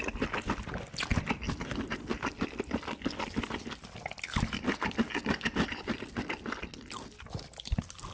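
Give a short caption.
Close-miked crunching and chewing of crispy fried chicken: loud crackly bites of the battered crust and wet chewing.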